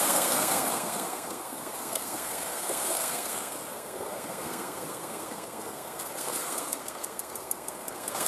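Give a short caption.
Sea waves washing and breaking against a rocky shoreline in a steady rush.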